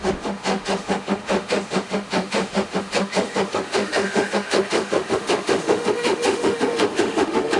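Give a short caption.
Small narrow-gauge steam locomotive working a train.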